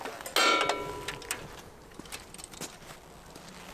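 A single metallic clank with a short ringing decay about half a second in, then faint clicks and handling noises from a BSA trials motorcycle being readied for a kick-start. The engine is not yet running.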